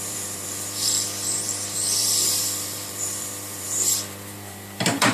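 Hot air rework station blowing over a phone board to dry it after cleaning: a steady electrical hum under a soft hiss of air that swells and fades. A few short knocks near the end.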